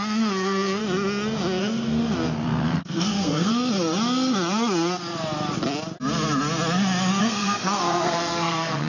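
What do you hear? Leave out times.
Two-stroke motocross bike engines revving hard, the pitch rising and falling as riders work the throttle and shift.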